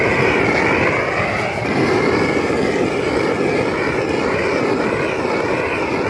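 Lincoln Electric Inferno propane roofing torch burning steadily as its flame is swept over plastic shrink film: a continuous rushing noise with a wavering tone on top, sped up to double speed.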